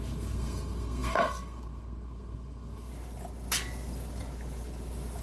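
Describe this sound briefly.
Metal springform tube cake pan clanking as it is handled during greasing.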